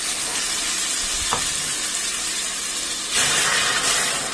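Chicken broth at a rolling boil in a large stainless-steel pot, a steady bubbling hiss. About three and a half seconds in, a louder splashing rush of liquid lasting under a second as a cup is worked in the broth.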